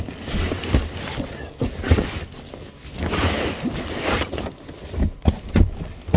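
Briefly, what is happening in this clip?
Bedding rustling, with scattered knocks and thumps as pillows and blankets are handled in the cramped van.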